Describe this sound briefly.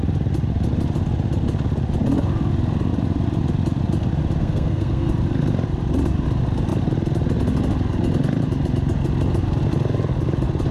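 Dirt bike engine running while riding a trail.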